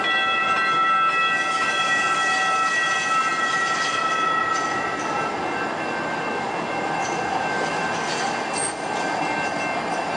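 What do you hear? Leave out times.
A LYNX light-rail train running through a street grade crossing, its wheels rumbling past.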